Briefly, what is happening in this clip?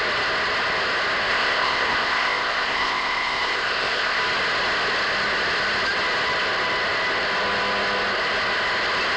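Radio static: a steady hiss from an untuned radio, with faint whistling tones that come and go.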